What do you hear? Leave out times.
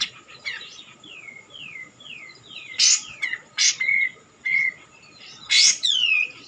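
A caged kapas tembak, a bulbul, calling.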